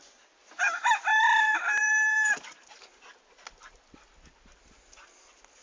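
A rooster crowing once, about half a second in: a few short broken notes, then a long held note that cuts off sharply.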